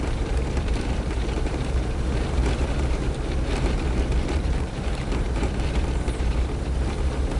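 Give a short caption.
Suzuki Jimny being driven on a dirt road, heard from inside the cabin: a steady low rumble of engine and tyres on the unpaved surface.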